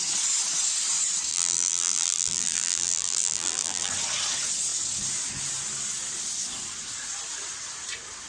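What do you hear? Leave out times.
Hand-held high-pressure water lance hissing steadily as it sprays down the side of a railway coach.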